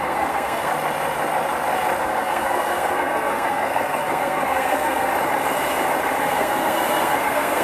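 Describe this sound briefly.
HG P802 radio-controlled 8x8 truck running slowly under load, towing a lowboy trailer with an RC bulldozer on it. Its motor and drivetrain give a steady mechanical running sound that grows slowly louder as it comes closer.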